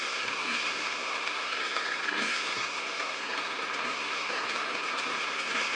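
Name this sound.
dirt bike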